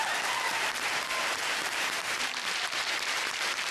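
Audience applauding, steady and dense clapping.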